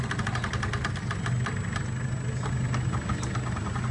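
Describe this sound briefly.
CNC laser cutter running a cut: a steady mechanical hum with fine, rapid ticking.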